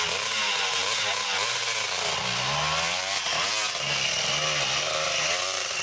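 Dirt bike engine revved hard again and again, its pitch repeatedly rising and falling, as the bike struggles to get going up a steep slope.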